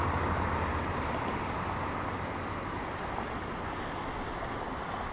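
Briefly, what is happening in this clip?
Road traffic.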